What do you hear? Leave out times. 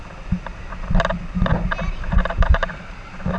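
Handling noise on a phone camera's microphone: irregular knocks, bumps and rubbing as it is grabbed and jostled, over a steady low hum.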